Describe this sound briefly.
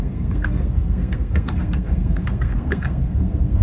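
Keys of a Canon scientific calculator pressed one after another.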